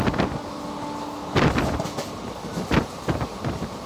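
Passenger train coach running, with a steady rumble and heavy knocks from the wheels and bogies passing over rail joints, some in quick pairs about every second and a half.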